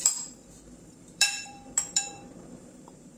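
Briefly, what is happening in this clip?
A metal spoon scraping and clinking against a glass bowl and a steel bowl as grated coconut is scooped from one to the other.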